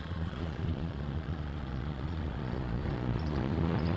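Motorcycle engine heard from the rider's seat, accelerating and getting steadily louder, with wind rushing over the microphone.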